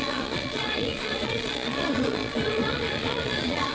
In the nursing home, Binaural recordings, Zoom H6+ Soundman OKM II
24 December 2013, ~10:00